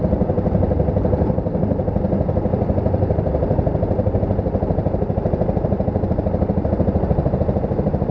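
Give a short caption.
Railroad speeder's small engine running steadily at cruising speed, its rapid even firing pulse carrying with the rumble of the wheels on the rails.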